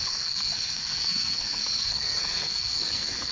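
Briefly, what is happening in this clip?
Insects trilling in a steady, unbroken high chorus.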